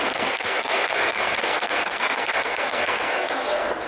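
A room full of people applauding, the clapping thinning out and getting quieter toward the end.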